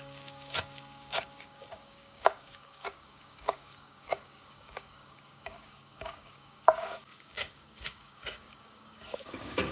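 Knife chopping fresh parsley on a wooden cutting board: single sharp knocks, a little under two a second. About nine seconds in they stop, giving way to a short noisy stretch of a creamy mushroom sauce being stirred in a pan.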